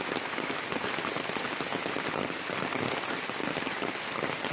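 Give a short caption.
Rain falling steadily.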